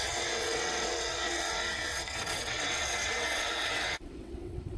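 A few rapid scraping strokes of a homemade slag chipper, a sharpened piece of leaf spring, against a steel plate. Then a bench grinder grinding steel for about four seconds, which cuts off suddenly, leaving a low background noise.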